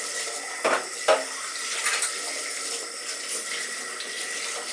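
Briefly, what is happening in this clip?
Water running from a kitchen tap into a sink full of plates, a steady hiss with dishes clinking against each other as they are washed.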